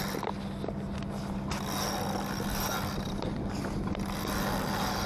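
Steady low hum of a sailing yacht's engine under way, over a rush of wind and water, with a few scattered sharp clicks and knocks.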